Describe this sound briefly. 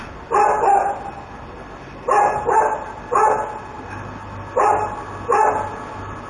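A dog barking repeatedly, in short runs of one to four barks with pauses between.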